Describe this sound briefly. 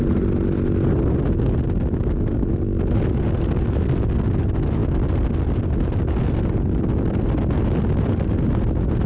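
Yamaha Virago 250's small air-cooled V-twin engine running steadily at cruising speed, with wind rushing over the microphone.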